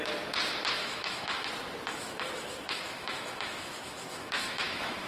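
Chalk writing on a chalkboard: a string of irregular sharp taps as the chalk strikes the board, with a faint scratch between them, the taps thinning out toward the end.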